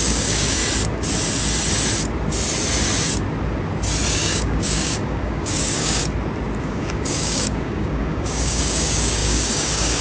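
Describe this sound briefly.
Airbrush spraying paint onto a diecast model truck body: a steady hiss of air and paint that cuts off briefly many times and starts again.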